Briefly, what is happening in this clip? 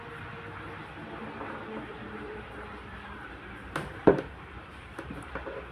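Handling noise from a dissolved oxygen probe and its cable.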